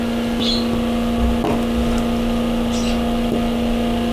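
Battery spot welder firing through hand-held spot-welding rods onto 0.2 mm nickel strip: one sharp snap about one and a half seconds in, with a fainter tick later, over a steady low hum.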